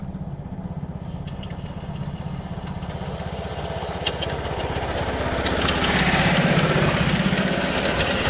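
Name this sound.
miniature locomotive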